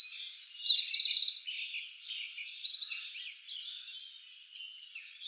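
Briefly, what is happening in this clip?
Many small birds chirping and trilling at once: a continuous chatter of short rising and falling calls and rapid trills.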